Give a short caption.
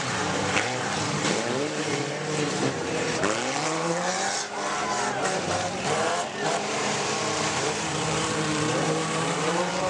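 Several demolition-derby cars' engines revving up and down at once on a dirt arena, overlapping and never letting up, with a few sharp bangs among them.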